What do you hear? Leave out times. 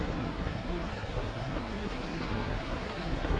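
Sea surf washing against a rocky shore, with wind rumbling on the microphone.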